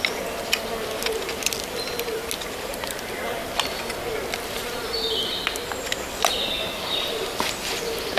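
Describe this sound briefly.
A flying insect buzzing close by, its drone wavering in pitch as it moves, with scattered sharp clicks and ticks over it.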